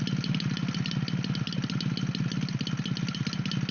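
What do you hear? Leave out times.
Desert Aircraft DA150 twin-cylinder two-stroke gasoline engine of a large-scale Gee Bee R2 model plane running steadily.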